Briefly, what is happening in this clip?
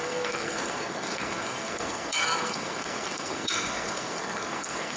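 Metal spoon clinking and scraping against a ceramic dinner plate while eating: about eight sharp clinks with a short ring, spaced irregularly.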